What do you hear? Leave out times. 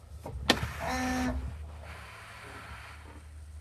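Ignition of a 2005 International 7300 medium-duty truck switched to on.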